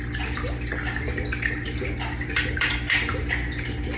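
A few light clicks and taps of small plastic cups and containers being handled on a baking sheet, most of them two to three seconds in, over a steady low background hum.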